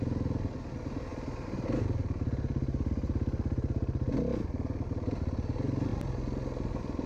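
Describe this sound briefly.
Single-cylinder four-stroke dirt bike engine running under way, its revs rising and falling with throttle and gear changes.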